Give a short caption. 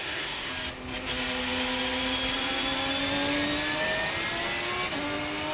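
Porsche race car engine heard from inside the cockpit, running hard at high revs.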